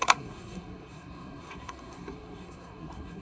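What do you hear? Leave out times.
Scattered sharp clicks and clinks of a metal hand tool and small metal parts against the engine housing of a STIHL FS250 brush cutter as its cover is unscrewed and taken off.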